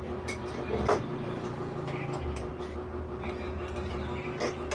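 A spoon clicking against dishes while eating: one sharp click about a second in, then a few softer taps, over a steady low hum.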